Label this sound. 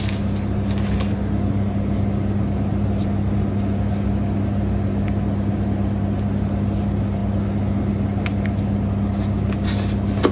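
packaging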